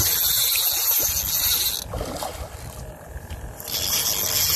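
Wind buffeting an outdoor microphone: a low rumble with hiss on top, which eases about two seconds in and picks up again near the end.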